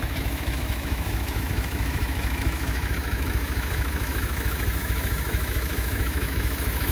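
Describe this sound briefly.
Motorised orchard sprayer's engine-driven pump running steadily.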